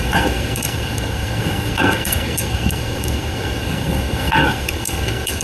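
Paring knife peeling a pear held in the hand: faint scrapes and small clicks of the blade against the fruit, with a few sharper ticks, the loudest about two and four and a half seconds in.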